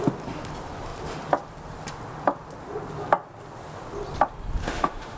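Kitchen knife cutting raw rib meat on a wooden cutting board, the blade knocking on the board in sharp, irregular strikes about once a second.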